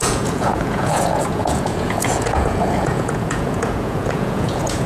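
RJ45 Ethernet plugs being pushed into the ports of a PoE switch. Cable handling against the plastic enclosure makes a string of small, sharp clicks and knocks.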